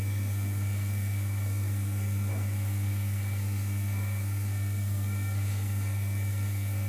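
Steady low electrical hum with fainter higher overtones, unchanging throughout.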